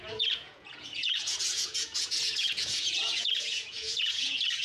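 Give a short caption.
Many budgerigars chattering and chirping at once, a steady high-pitched chorus that never lets up.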